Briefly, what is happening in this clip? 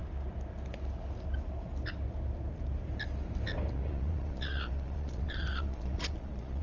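Rainbow lorikeets on a windowsill.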